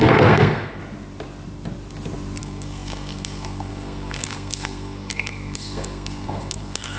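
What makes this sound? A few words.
glue bottle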